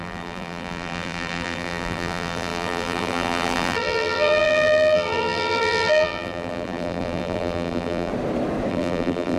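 A German fire engine's two-tone siren (Martinshorn) sounds about two alternating low-high cycles for roughly two seconds, then cuts off abruptly. Underneath and after it, the truck's engine runs with street traffic.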